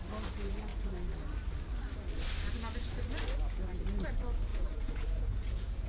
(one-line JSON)
{"title": "Poznan, Sobieskiego housing estate - produce market", "date": "2015-07-11 10:20:00", "description": "(binaural) walking around stalls. lots of customers shopping on a local market on Saturday morning. vendors touting their goods, joking with customers. you are hearing a lot of people talking with the influence of Poznan dialect. It's especially strong among the elderly. Very distinctive dialect and can be heard basically only in Poznan.", "latitude": "52.46", "longitude": "16.91", "altitude": "99", "timezone": "Europe/Warsaw"}